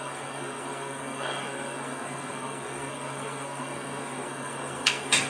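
Steady low machine hum of room noise, like a fan or an appliance running, with two short clicks near the end.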